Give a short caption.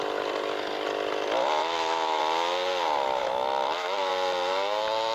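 Two-stroke chainsaw running at high revs as it saws the back cut of a large tree held open with felling wedges.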